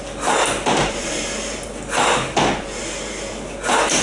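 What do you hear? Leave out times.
Sneakered feet landing on a wooden floor during jump squats, feet jumping out and back in: five pairs of short thuds.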